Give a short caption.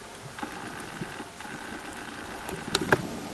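Underwater sound picked up in a camera housing.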